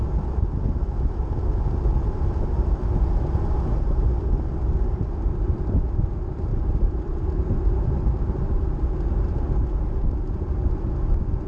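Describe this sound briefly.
A car driving steadily at road speed on a paved highway: a constant low rumble of engine and tyres, with a faint tone that drifts slightly in pitch.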